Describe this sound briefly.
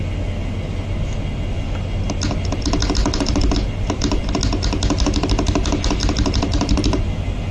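Typing on mechanical keyboards: fast runs of key clicks and clacks. It comes in three separate clips.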